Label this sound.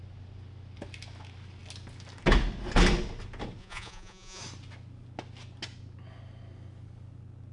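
engine block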